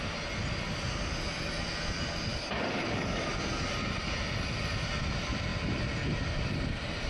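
Steady running noise of hydraulic crane machinery, as from the brick loader's hydraulic pump and motor. It steps up suddenly and gets rougher about two and a half seconds in while the brick grabber is being worked.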